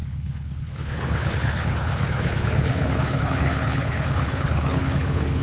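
Continental IO-240 four-cylinder aircraft engine running at taxi power, with its propeller turning, as the light plane taxis by. It grows louder about half a second in as the plane nears and swings toward the hangar, then runs steadily.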